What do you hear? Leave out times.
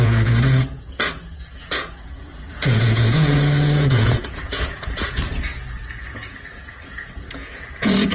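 A man's low wordless voice in short hums and drawn-out tones, with clicks and rustles from small plastic toy car parts and a paper leaflet being handled.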